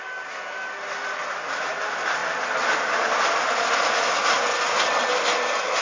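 Two coupled battery-electric locomotives passing at close range. Their steel wheels run on the rails with a steady rolling noise that builds to its loudest midway through and eases slightly near the end, with a few clicks over the track.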